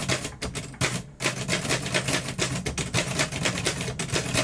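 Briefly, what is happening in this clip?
An 1892 Chicago No. 1 type-sleeve typewriter being typed on: quick runs of sharp keystroke clacks broken by short pauses.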